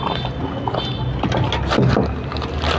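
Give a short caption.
A plastic bag and cardboard box being handled as a new gear is unwrapped: a run of irregular crinkling rustles and light knocks over a steady low hum.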